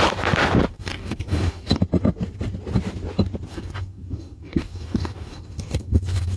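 A brief loud rustle ending in a knock about half a second in, then scattered small clicks and scrapes of pliers and fasteners against the aluminum brake pedal cover as its nut is held and tightened.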